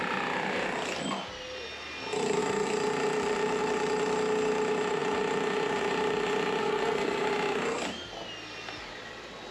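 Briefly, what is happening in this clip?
Two electric demolition breakers hammering into concrete slabs at the same time: a Hilti TE 2000-22 cordless breaker and its corded counterpart.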